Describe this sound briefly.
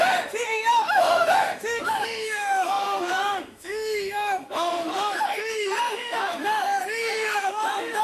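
A crowd of protesters shouting slogans together in loud, repeated phrases.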